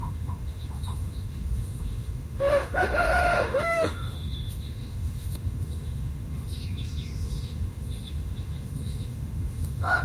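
Aseel rooster crowing: one short crow about two and a half seconds in, and another call starting near the end. Faint high chirps of small birds in the background.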